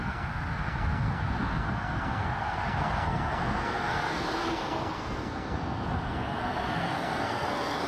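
Road vehicle driving by close, a steady rush of engine and tyre noise.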